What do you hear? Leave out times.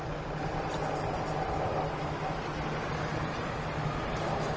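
Heavy diesel machinery running steadily.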